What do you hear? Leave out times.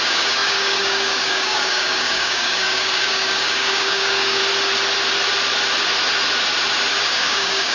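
Sandia carpet extractor running steadily, its plastic wand drawn across a fabric car floor mat to suck out sprayed-on foaming carpet cleaner. It gives a constant suction rush with a slightly wavering motor hum.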